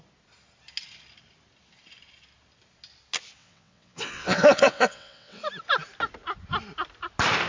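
The flintlock lock of a Pedersoli Northwest trade gun snaps with a single sharp click about three seconds in, but the gun does not fire: the flint has fallen out of the cock, so there is no spark. Voices follow, then a loud rush of noise near the end.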